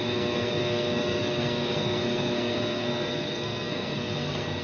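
Steady mechanical hum of a running fan, with a few fixed whining tones over an even hiss.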